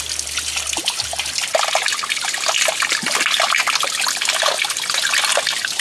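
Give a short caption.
Water trickling and splashing steadily into a shallow pool.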